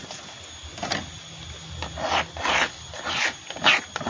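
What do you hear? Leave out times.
Stone pestle grinding and scraping against a volcanic stone mortar (cobek and ulekan), in irregular strokes, as rice, tempe and biscuit are mashed into a sticky bait dough.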